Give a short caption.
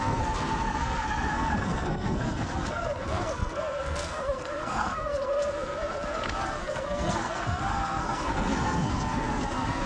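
Sur Ron electric dirt bike being ridden on a trail: its motor whine rises and falls in pitch with the throttle, over a steady rush of wind and tyre noise.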